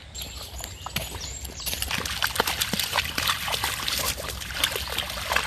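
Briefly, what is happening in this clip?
Two dogs wading and splashing in shallow muddy water at the edge of a dam.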